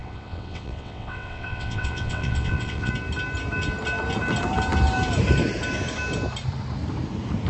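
Railroad crossing warning bell ringing in quick repeated strokes while the gate arms rise, cutting off suddenly near the end, over a low rumble of the freight train pulling away.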